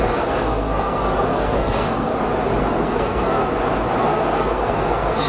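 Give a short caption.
Subway train running through a tunnel: a steady rumble of wheels on rails.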